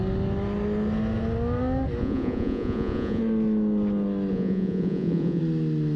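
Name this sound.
motorcycle engine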